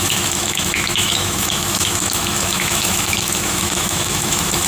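Raw banana tikkis shallow-frying in hot refined oil in a pan: a steady sizzle with many small crackles and pops.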